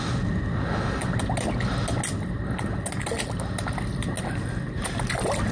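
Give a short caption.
Wild bream splashing at the water's surface as they snatch food from a hand.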